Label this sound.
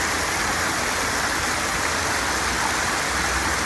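waterfall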